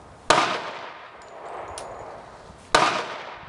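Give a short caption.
Rifle gunshots at a shooting range.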